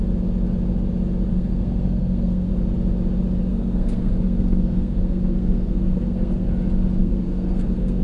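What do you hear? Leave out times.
KiHa 182-508's DML30HSJ direct-injection 12-cylinder diesel engine (550 PS) running at full power in torque-converter drive as the railcar accelerates. It is heard as a steady, loud drone inside the passenger cabin.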